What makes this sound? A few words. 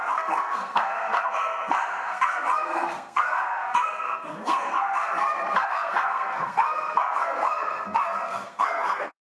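dog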